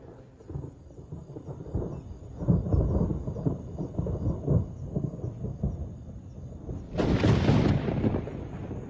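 Lions growling and snarling in rough, rumbling pulses, with a loud snarl about seven seconds in.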